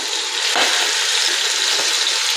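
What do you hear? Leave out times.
Raw chicken pieces sizzling as they go into hot oil and masala in a metal pot, a steady frying hiss.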